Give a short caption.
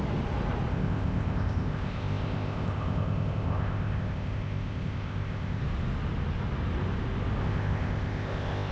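Continuous traffic on a city road: motor scooters and cars passing one after another, their engines and tyres blending into a steady din.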